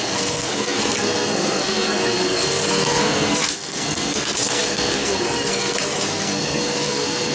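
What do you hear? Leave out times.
Upright bagless vacuum cleaner running over carpet, its motor humming steadily.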